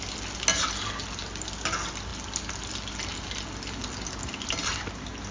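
Battered green chillies deep-frying in hot oil in a kadhai: a steady bubbling hiss, with a few louder crackles about a second in, at two seconds and near the end.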